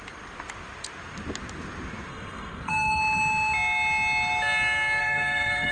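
Railway station public-address chime: three bell-like notes, each lower than the last, entering about three seconds in and ringing on together, the signal that a station announcement follows. Under it, the low rumble of a freight train rolling past.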